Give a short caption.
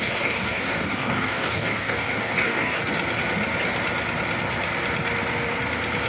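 Diesel engine of a Hitachi hydraulic excavator running steadily while the machine digs and swings its bucket.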